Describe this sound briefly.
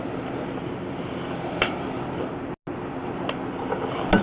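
Irregular sharp clicks and knocks over a steady background hum, from a sewer inspection camera's push cable being pulled back out of the line.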